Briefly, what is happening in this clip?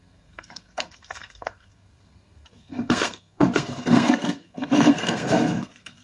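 Gritty pumice-and-potting-soil mix poured from a scoop into a bonsai pot and worked in with the hands.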